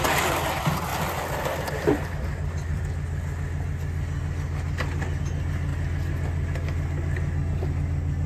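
An engine idling steadily with a low, even hum, with a brief squeak about two seconds in.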